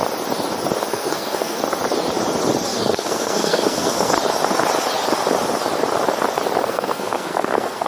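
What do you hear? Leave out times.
Wind rushing and crackling over the microphone of a camera on a moving road bike, mixed with tyre and road noise at riding speed.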